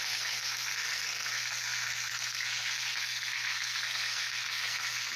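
Chicken drumsticks shallow-frying in oil in a skillet on the stovetop: a steady sizzle with faint crackles.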